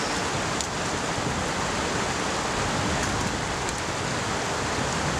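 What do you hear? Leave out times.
Steady rushing of water pouring over a wide, low river waterfall, an even roar with no break.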